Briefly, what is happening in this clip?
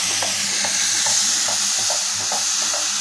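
Single-disc rotary floor scrubber running on wet paving blocks: a steady motor hum under the wet swishing of the brush, with a regular ticking throughout.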